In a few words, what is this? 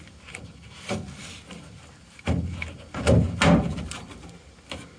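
metal frame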